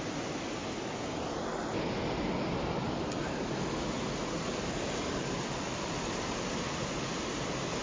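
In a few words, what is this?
weir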